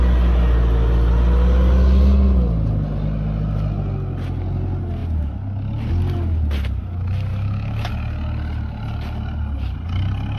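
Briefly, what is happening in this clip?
Fiat 640 DT tractor's diesel engine running steadily under load, pulling a reversible plough through the soil.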